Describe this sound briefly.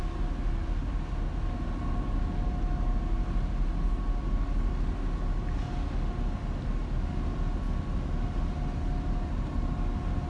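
The berthed 14,125-ton ferry Lavender's onboard machinery running steadily: a low rumble under a constant hum of several steady tones.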